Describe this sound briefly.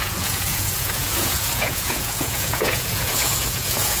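Marinated fish pieces sizzling and crackling in a wire grill basket over hot charcoal, a steady hiss with scattered pops.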